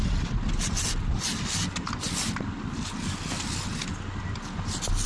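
Aerosol can of silicone lubricant spraying in several short hissing bursts, most of them in the first half, to free a jammed car window.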